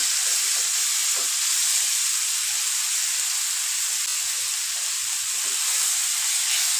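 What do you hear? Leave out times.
Marinated chicken pieces sizzling in hot oil in a frying pan: a loud, steady hiss, with the occasional scrape and tap of a wooden spatula stirring the pieces.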